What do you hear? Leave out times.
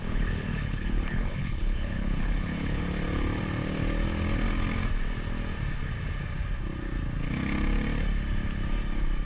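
Dirt bike engine running under way on a rough dirt trail, its pitch rising and falling again and again as the throttle opens and closes.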